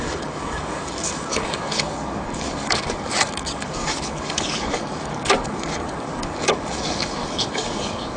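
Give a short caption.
Scattered sharp clicks and taps, about six at irregular intervals, as an antique Singer 28K hand-crank sewing machine is handled, over a faint steady hiss.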